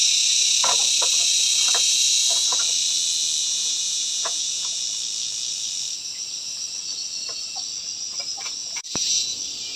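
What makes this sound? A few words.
insects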